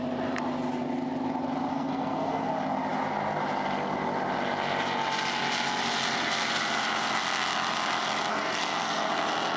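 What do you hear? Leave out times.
Supercharged, carbureted racing engines of an MTI 39 catamaran powerboat running at high speed, a loud steady drone over the rush of water.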